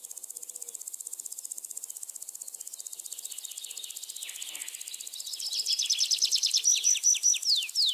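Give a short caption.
Songbirds singing over a steady high-pitched insect chorus.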